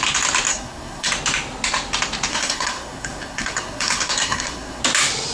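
Computer keyboard typing: runs of quick keystrokes broken by short pauses, with one louder key strike about four and a half seconds in.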